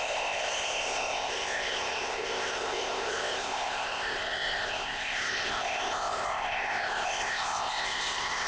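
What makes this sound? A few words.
hair dryer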